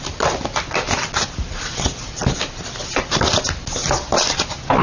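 A tarot deck being shuffled by hand: faint, irregular soft clicks and rustles of the cards, the shuffle kept going until a card jumps out of the deck.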